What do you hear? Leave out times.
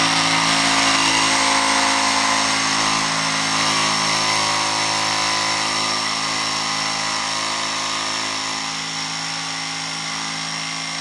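Electric jigsaw cutting through a cured fibreglass skateboard blank, its motor running with a steady high whine and the blade chattering through the glass-fibre layup.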